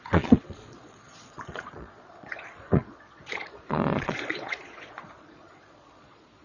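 Oars of a small rowing boat dipping and pulling through calm water: a few separate strokes with splashes and light knocks.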